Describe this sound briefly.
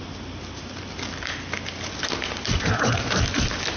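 A blue disposable rubber glove being pulled out of a pocket and worked onto a hand.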